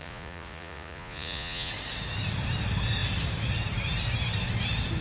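A high, wavering animal call that trills over and over, starting about a second in, with a low rumble coming up under it a little later.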